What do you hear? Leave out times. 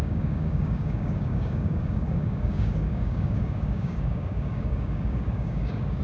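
Tohoku Shinkansen bullet train running, heard on board as a steady low rumble.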